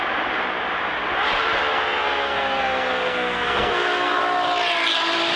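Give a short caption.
Ferrari GTC4Lusso with a Novitec aftermarket exhaust driving past, its engine loud and its pitch climbing and dropping several times as the car accelerates and changes speed.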